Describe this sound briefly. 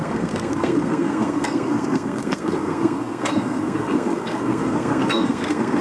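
Vintage railway carriage rolling slowly along the track, a steady rumble with scattered clicks and knocks from the wheels on the rails and a few brief high squeaks.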